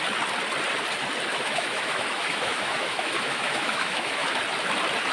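Swift, shallow river rushing steadily over rocks and stones.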